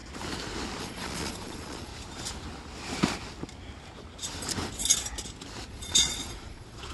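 Gazelle T4 pop-up tent being folded and pressed down, its fabric rustling and crumpling unevenly, with a few sharp clinks from its hardware, first about halfway through and again near the end.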